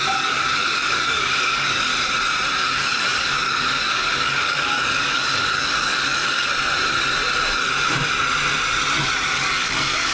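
Steam locomotive hissing steadily and loudly, steam escaping without a break.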